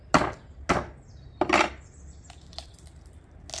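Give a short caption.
Meat cleaver chopping a leg of lamb on a wooden cutting board.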